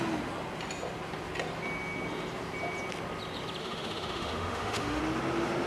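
Street background noise with a vehicle engine hum that falls away about half a second in and rises back near the end, and two short high beeps in the middle.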